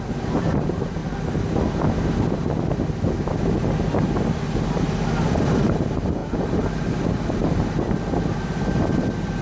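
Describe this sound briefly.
River boat's engine running steadily with a low drone, with water splashing and rushing along the hull as the boat moves.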